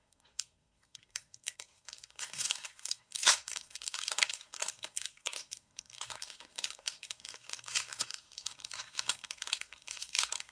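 Foil wrapper of a Pokémon TCG booster pack crinkling as it is handled and torn open. After a quiet couple of seconds with a few faint clicks, a dense run of crackling rustle sets in, with one sharp crack about three seconds in.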